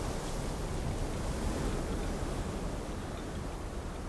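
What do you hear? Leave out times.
Steady wind blowing, an even rushing noise with a few faint ticks.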